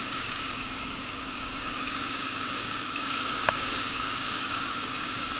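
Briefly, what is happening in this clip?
Steady hiss of flowing mountain-river water around a drifting inflatable boat, broken by a few sharp clicks and knocks.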